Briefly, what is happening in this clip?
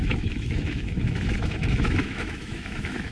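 Mountain bike riding fast down a dry dirt and stone singletrack: continuous wind rush on the rider's camera and tyre noise on the trail, with frequent knocks and rattles as the bike hits bumps and rocks.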